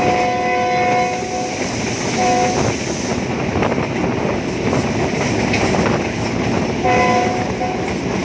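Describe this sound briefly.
Train running noise heard from aboard a moving passenger train, as the leading GE U20-type diesel locomotive sounds its horn in a two-note chord.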